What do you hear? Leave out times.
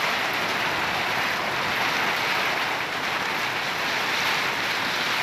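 Heavy rain pouring down in a loud, steady hiss, with low gusty rumbles coming through now and then.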